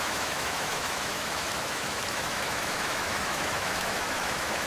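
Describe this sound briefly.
Steady rain falling, an even hiss of many drops.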